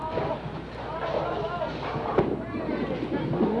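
Bowling alley din: several voices chattering at once, with two sharp knocks, one right at the start and one a little past halfway.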